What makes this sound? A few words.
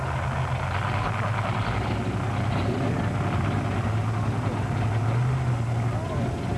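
engine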